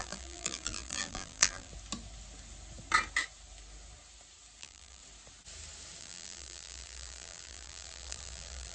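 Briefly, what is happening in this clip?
Food sizzling steadily in a hot pan.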